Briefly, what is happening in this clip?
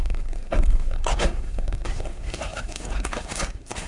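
A box of Topps Tribute baseball cards being opened by hand and its wrapped packs pulled out and set down: tearing and crinkling of the packaging with scattered rustles and light taps.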